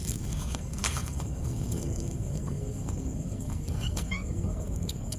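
A calico cat giving a faint, short chirping call about four seconds in, against a steady high-pitched whine, with a sharp click about a second in.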